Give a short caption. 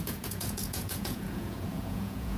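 A flat brush dabbing thick heavy body gel glue onto paper wings, making rapid runs of light taps.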